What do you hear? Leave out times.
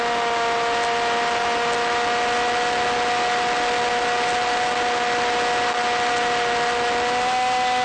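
Steady, loud whine of an RC airplane's motor and propeller heard from a camera on board, over rushing wind.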